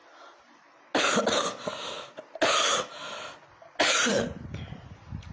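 A man coughing three times, loudly, about a second and a half apart.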